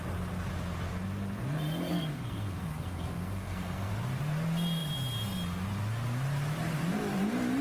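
Lamborghini Aventador V12 idling, blipped up and back down twice, then revving up in one long rising pull as the car accelerates away.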